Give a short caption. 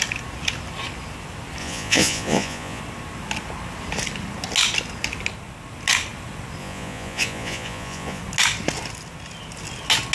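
BB gun firing: a series of short, sharp snaps at irregular intervals.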